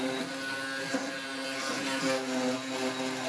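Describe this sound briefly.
Benchtop hollow-chisel mortising machine (MK361A) running, its motor humming steadily as the chisel is plunged into the wood.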